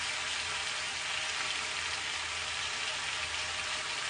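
Onions, small eggplants and potato pieces sizzling steadily in hot oil in a frying pan.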